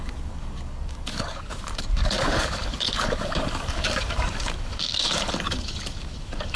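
Thin river shore ice being broken up by a man wading in the shallows with a hand tool: cracking, crunching and clinking of ice with short bursts of splashing. It starts about one and a half seconds in, after a quieter stretch.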